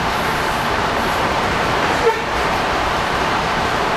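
Suburban electric train running at speed, heard from inside the carriage as a steady rumble and rush of wheels on rail. About two seconds in there is one very short, sharp pitched blip.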